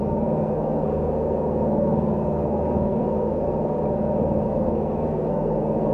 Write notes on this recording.
Motor sound from a taxi boat. Recorded with a contact mic.